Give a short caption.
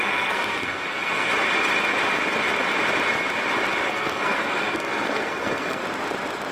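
Steady tyre and wind noise of a car cruising at highway speed, heard from inside the cabin.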